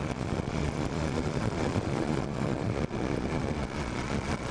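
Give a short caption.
KTM Duke motorcycle engine heard from a microphone on the bike while riding, its pitch rising several times as it accelerates and easing off in between. A steady rush of wind noise runs under the engine.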